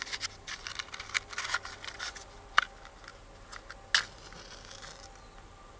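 Rustling and crackling of small things being handled, then two sharp clicks, the louder about two and a half seconds in and the other about four seconds in.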